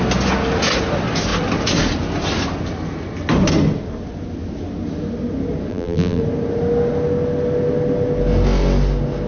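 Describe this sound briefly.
Elevator car doors sliding shut.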